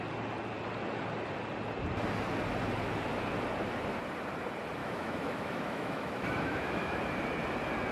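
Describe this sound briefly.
River Lune in flood: the swollen, fast-flowing river rushing as a steady, loud noise.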